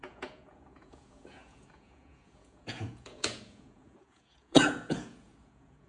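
A man coughing in short pairs of coughs, a faint pair near the start, then two louder pairs about two and a half and four and a half seconds in, the last the loudest. The coughing is a reaction to the sharp-smelling fumes of the melted low-temperature welding rod.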